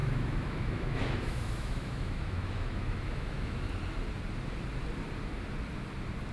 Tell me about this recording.
walking on the Road, Traffic Sound